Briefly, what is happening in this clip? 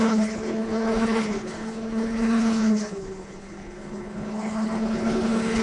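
Several Rotax 125 cc two-stroke racing kart engines running together as the karts race past. Their pitch repeatedly climbs and drops as the drivers rev up and lift off.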